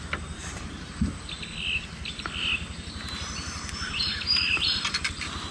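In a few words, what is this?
animal calls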